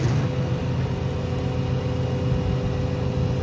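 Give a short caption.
A rollback tow truck's engine running under load while the hydraulics drive the Jerr-Dan bed, with a steady whine over the engine.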